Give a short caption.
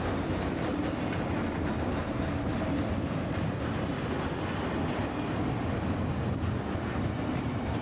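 Double-stack container well cars of a freight train rolling past close by: a steady, even noise of steel wheels running on the rails.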